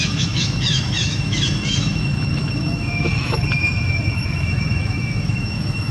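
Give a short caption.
Outdoor ambience.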